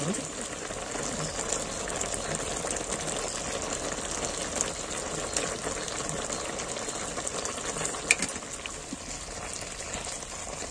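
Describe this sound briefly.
Bata fish curry sizzling steadily in a metal kadai, with a steel spoon scraping and clinking against the pan a few times.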